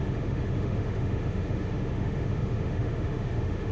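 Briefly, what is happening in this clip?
Steady low rumble of a car's cabin noise, with the car standing in a traffic jam with its engine running.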